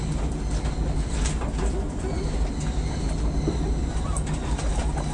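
Guinea pigs and a rabbit chewing leafy greens, with scattered faint crisp bites over a steady low rumble.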